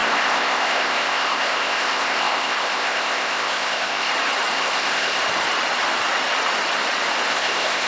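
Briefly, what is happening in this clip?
Steady rushing noise of running water, even and unbroken, with a thin high steady tone held above it.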